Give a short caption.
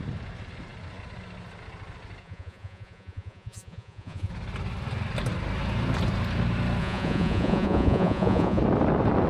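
Open golf cart driving along a road: motor and tyre noise with wind buffeting the microphone.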